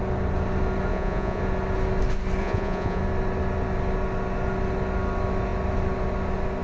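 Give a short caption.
Interior sound of a Mercedes-Benz OC500LE bus under way: a steady drone from the engine, drivetrain and air-conditioning over road rumble.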